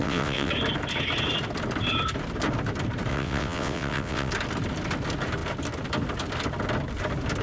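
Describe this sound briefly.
Rain falling on a car's roof and windshield, heard from inside the car: a steady hiss with many sharp ticks of drops striking.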